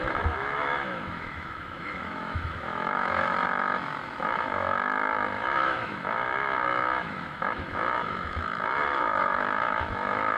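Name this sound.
motorcycle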